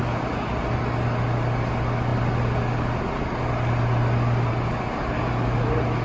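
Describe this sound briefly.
R179 New York City subway car standing at the platform with its doors open.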